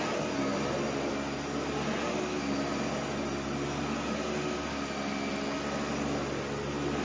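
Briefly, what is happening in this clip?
Dyson cordless stick vacuum running steadily with its motorised brush head pushed over thick carpet, a constant high motor whine over the suction rush.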